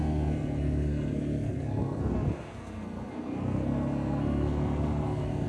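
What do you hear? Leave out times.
Quad (ATV) engine running under the rider on a rough dirt track.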